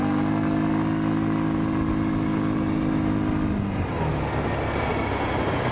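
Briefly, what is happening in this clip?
Quad bike engine running quietly and steadily.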